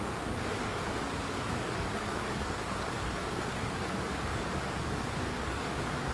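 Rocky stream rushing steadily, an even hiss of running water.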